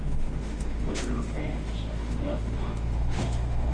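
Low, untranscribed talking from men working on a car, with a few sharp clicks (the loudest about three and a half seconds in) over a steady low rumble.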